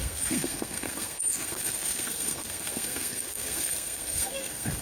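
African wild dogs feeding on a fresh impala carcass: scattered clicks and soft thuds of tearing and chewing. A single sharp, very high-pitched chirp about one and a half seconds in is the loudest sound.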